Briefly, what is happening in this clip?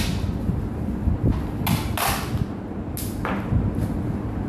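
Adhesive tape pulled off the roll in several short rips while strips are torn off for gift wrapping, with metallic foil gift wrap crinkling.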